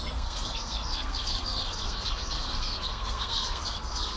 Lewes, UK - Starling Roost
A mixture of Starlings and House Sparrows can be heard in several bushes along this path chattering away as the sun starts to set. On one side of the path is the River Ouse and the other a Tesco car park.
Tascam DR-05 with wind muff wedged into bushes. Can also hear traffic on the A2029 Phoenix Causeway and a number of people walking by.
February 2017